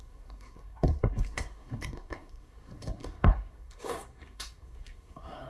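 Eating utensils clinking, knocking and scraping against a bowl and a beef bone while marrow is dug out, a run of irregular clicks with one sharp knock a little past halfway.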